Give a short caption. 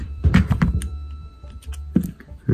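Small metal clicks and knocks of a Phillips screwdriver working the float bowl cover screws out of an outboard carburetor and of the loose screws being set down.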